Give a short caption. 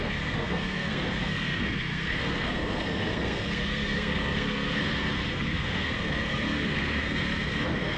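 Honda CRF300 Rally's single-cylinder engine running under way on a trail ride, a steady drone.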